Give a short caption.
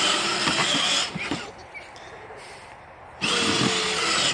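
Power Wheels Jeep Wrangler ride-on toy's electric drive motors and gearboxes whining in two bursts as the pedal is pressed and released.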